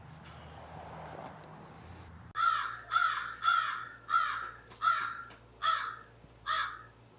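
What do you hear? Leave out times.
A crow cawing.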